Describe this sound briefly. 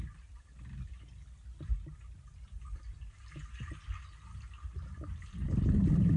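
Muffled low rumbling of water sloshing against a phone's microphone while it records underwater.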